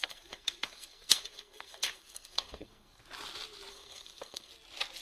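Plastic shrink wrap being cut with a box cutter and torn off a sealed box of hockey trading cards. It crinkles and crackles sharply throughout, with a longer tearing rustle a little past the middle.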